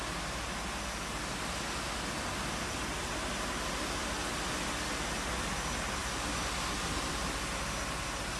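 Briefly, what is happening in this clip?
Steady rush of wind and seawater washing across a tanker's open deck as waves break over it in rough seas, with wind buffeting the microphone.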